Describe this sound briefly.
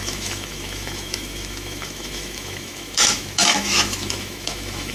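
Shrimp in 7 Up and garlic broth bubbling in a pan with a steady light hiss while a metal slotted spoon lifts them out.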